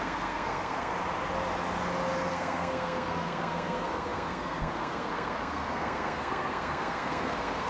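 Steady city street traffic noise, with a vehicle's low hum that fades about three and a half seconds in and a single short knock about four and a half seconds in.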